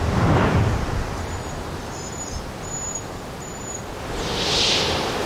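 Wind rushing over the microphone of a fast-flying FPV drone, a steady rushing noise with a whoosh about half a second in and a higher whoosh about five seconds in.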